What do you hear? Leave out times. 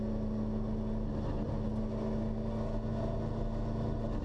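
Rally car engine heard from inside the cabin at full stage pace, revving up and dropping back again and again as it accelerates and shifts through the gears, over steady road and tyre noise.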